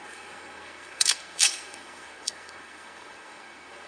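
A few quiet mechanical clicks from a Colt 1911 pistol being handled and readied to fire: a close pair a little over a second in, a sharper click just after, and a faint tick about a second later.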